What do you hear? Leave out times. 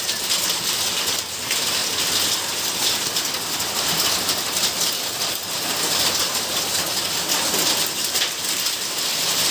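Heavy rain mixed with hailstones falling on a paved yard: a dense, steady hiss of countless small impacts.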